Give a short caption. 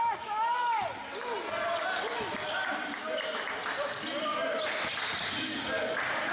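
Basketball game in a gym: the ball bouncing on the hardwood floor and sneakers squeaking, under a steady din of indistinct voices from players and spectators, echoing in the hall.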